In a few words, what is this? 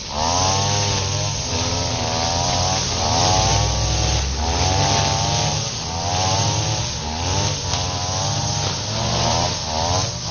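string trimmer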